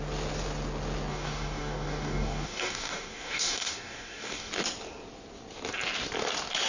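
A steady low hum that cuts off abruptly about two and a half seconds in. Then pink disposable gloves are pulled onto the hands, the thin rubber stretching and snapping in scattered sharp crackles and clicks.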